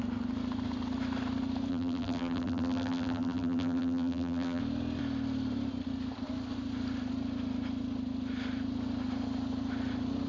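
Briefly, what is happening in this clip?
Yamaha XTZ 750 Super Ténéré's parallel-twin engine running under steady throttle as the bike rides along a rutted dirt track, its note dipping and picking up again briefly a couple of times as the rider eases off and changes gear.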